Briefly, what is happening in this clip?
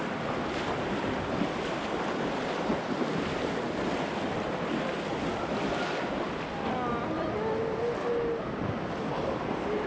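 Steady rush of a fast, shallow river current.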